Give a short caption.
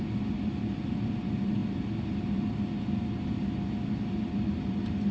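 Boeing 777-300ER's GE90 turbofan engines heard from inside the cabin, spooling up for takeoff. A steady hum first.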